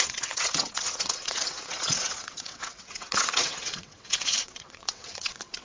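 Small clear plastic bag of LEGO pieces being handled and crinkled in irregular bursts, thinning out and dying away near the end.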